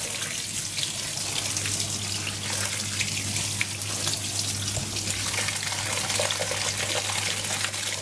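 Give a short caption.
Fisher & Paykel SmartWash top-loading washing machine spraying water onto wet clothes in its drum, a steady rush of splashing water over a low hum from the machine. It now runs with a new drain pump, without the noise of the worn one.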